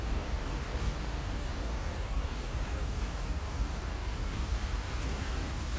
Beermannstr., Alt-Treptow, Berlin - wind in birches, night ambience
night ambience at Beermanstr., wind in birch trees.
(Sony PCM D50, DPA4060)
Berlin, Deutschland, European Union, 14 June 2013, ~02:00